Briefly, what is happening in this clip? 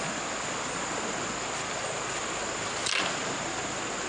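Streamside forest ambience: a steady rush of running water with a constant high insect drone. Three sharp knocks break it.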